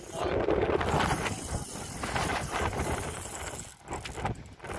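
Wind buffeting the camera microphone: an uneven, gusting rumble and hiss that dips briefly near the end.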